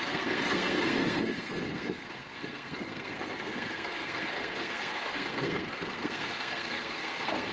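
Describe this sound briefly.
A backhoe's engine running steadily as the boom and bucket dig.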